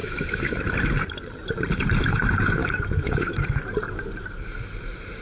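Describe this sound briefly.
Scuba diver breathing through a regulator underwater: slow hissing inhalations alternate with rumbling bursts of exhaled bubbles, several breaths in all.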